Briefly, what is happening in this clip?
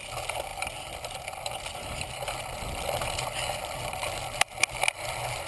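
Steady rumble and rattle of a cyclocross bike riding over bumpy grass, picked up through a GoPro Hero mounted on the handlebars.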